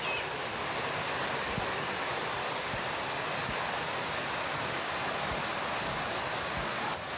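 Steady rushing water, an even hiss with no let-up. There is a brief change in the sound near the end.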